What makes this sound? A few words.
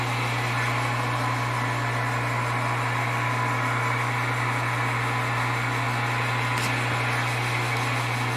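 espresso machine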